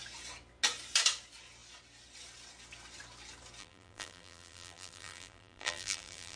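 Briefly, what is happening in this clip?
Metal spoon stirring coconut milk in a stainless steel pan, with sharp clinks of the spoon against the pan.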